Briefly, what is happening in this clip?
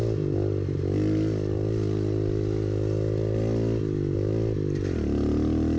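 Dirt bike engine running hard along a rutted trail, its pitch rising and falling as the throttle is rolled on and off, with several brief dips.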